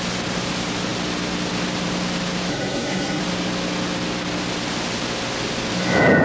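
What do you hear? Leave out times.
Loud, even hiss of a VHS tape playing its unrecorded leader, with a steady low hum under it.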